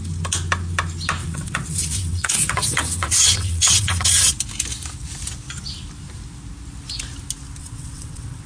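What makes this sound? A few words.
ratchet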